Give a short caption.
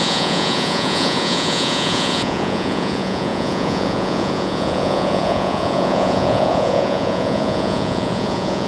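Steady drone of a fire engine's diesel engine running its water pump, with no break in the noise.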